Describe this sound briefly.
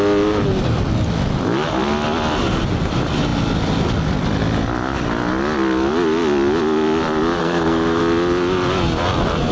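Dirt bike engine revving hard and easing off again and again as it is ridden around a motocross track. The pitch sweeps up and drops back, over a constant rushing noise.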